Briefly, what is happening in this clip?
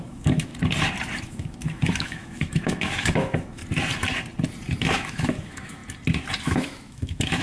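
Wet raw chicken wings squished and turned by hand in a plastic mixing bowl.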